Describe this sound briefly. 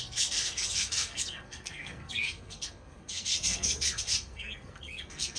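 A flock of budgerigars chattering as they feed: a dense tangle of high chirps and squawks that swells and dips in waves, with brief lulls.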